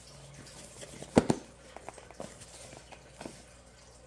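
Cardboard retail box being handled and worked open: one sharp click about a second in, then a few lighter clicks and taps.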